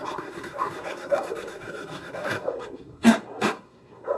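Emery cloth rubbing in quick strokes on a rice cooker's switch contact points, cleaning them so the cooker switches to keep-warm again instead of burning the rice. The rubbing stops, and a little after three seconds in come two sharp, loud clicks, then a softer knock.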